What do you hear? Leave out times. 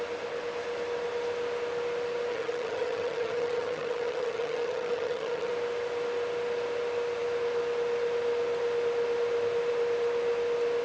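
A steady hum at one unchanging pitch over a constant even hiss.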